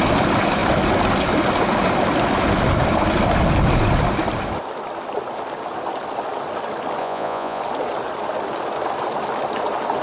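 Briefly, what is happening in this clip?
Small stream of water running over rock with a steady rushing sound.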